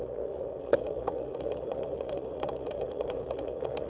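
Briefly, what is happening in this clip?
Riding noise of a bicycle from a camera mounted on the bike.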